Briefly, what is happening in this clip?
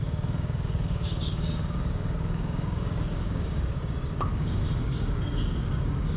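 A KTM Duke 200's single-cylinder engine running at low speed in dense city traffic, giving a steady low rumble.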